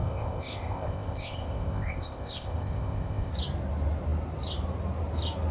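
A bird chirping over and over, a short high falling chirp about once a second, over a steady low rumble.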